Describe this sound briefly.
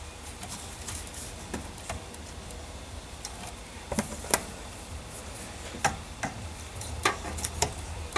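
Scattered light clicks and taps of hands handling wires, connectors and small parts inside the open metal case of a plasma cutter.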